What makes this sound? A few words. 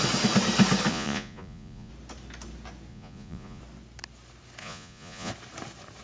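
sewing machine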